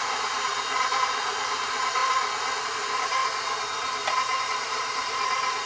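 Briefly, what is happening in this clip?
Electric stand mixer's motor running steadily, turning a dough hook through stiff bread dough as flour is added, with a steady whine.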